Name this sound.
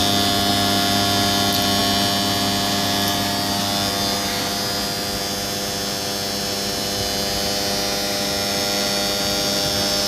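mains hum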